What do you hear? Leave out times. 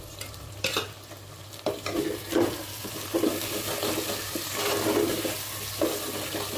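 Onion, tomato and potato chunks frying in oil in an aluminium pressure cooker with a steady sizzle, while a metal spoon stirs and scrapes against the pot.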